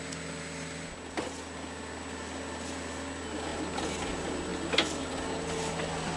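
Hitachi mini excavator's diesel engine running steadily while it works dirt, with two sharp knocks about a second in and about four and a half seconds in, the second the loudest. Near the end the engine sound cuts off and gives way to a windy hiss.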